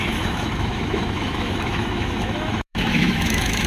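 Swaraj tractor's diesel engine running under load as it tries to pull a sand-laden trolley stuck in river water, with a brief dropout about three seconds in.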